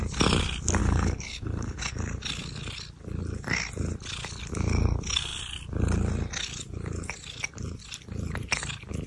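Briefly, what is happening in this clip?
Ginger cat purring while licking and sucking milk from a small pet nursing bottle's teat, with small wet tongue clicks.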